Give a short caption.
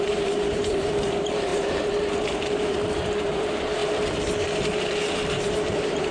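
Bicycle ridden along a paved path: steady tyre-rolling and wind noise, with an unbroken, even-pitched whine underneath.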